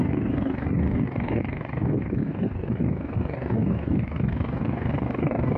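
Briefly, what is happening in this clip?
Twin-turbine AS365 Dauphin helicopter flying close and low, its rotor beating in quick pulses over a steady turbine hum, with some wind on the microphone.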